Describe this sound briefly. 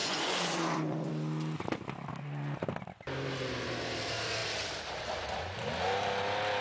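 Rally cars running flat out on a gravel stage, engines revving hard with pitch climbing and dropping through quick gear changes as each car passes.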